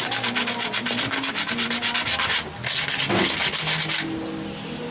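Rapid back-and-forth scrubbing by hand on the selection track of a Rock-ola 443 jukebox, cleaning gunk from between its contacts. Quick scratchy strokes, several a second, pause briefly a little past two and a half seconds in and stop about four seconds in.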